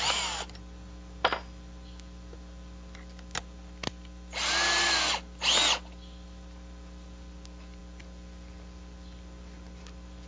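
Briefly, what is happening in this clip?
Cordless drill running in short bursts as it widens the screw-head hole in the wooden rocker.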